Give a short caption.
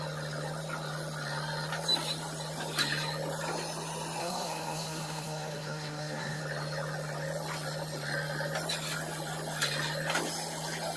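Diesel engines of a JCB backhoe loader and a John Deere tractor running at a steady speed.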